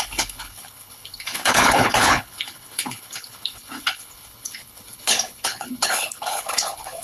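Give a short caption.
Breaded pork cutlets frying in shallow oil in a nonstick pan.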